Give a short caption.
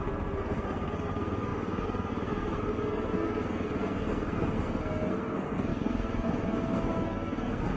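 Honda XR600R's big single-cylinder four-stroke thumper engine running steadily under way, a dense even firing pulse, heard from a helmet-mounted camera.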